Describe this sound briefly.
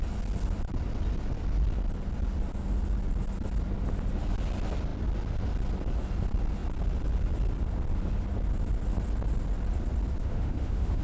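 Loud, steady rumble of a vehicle at full highway speed, with engine, tyre and wind noise on a windscreen-mounted camera.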